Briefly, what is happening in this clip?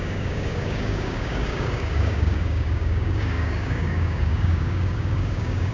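Road traffic.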